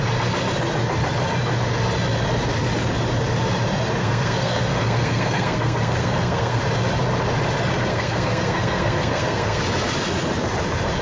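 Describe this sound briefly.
Empty steel coal hopper cars of a freight train rolling past, with a steady rumble and the wheels clacking over the rails.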